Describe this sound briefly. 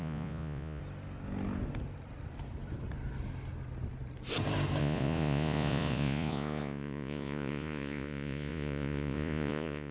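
Vintage Japanese vertical-twin motorcycle engine running on the road, revving and riding past, in several short clips joined by cuts.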